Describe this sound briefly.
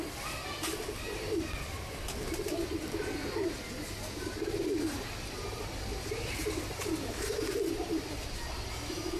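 Highflyer tumbler pigeons cooing, low rolling coos repeating almost without a break.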